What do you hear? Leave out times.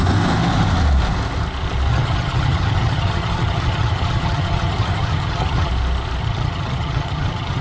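1951 Mercury's flathead V8 on low idle after a cold start.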